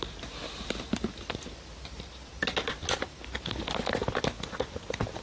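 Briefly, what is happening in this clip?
Irregular light clicks and taps from handling.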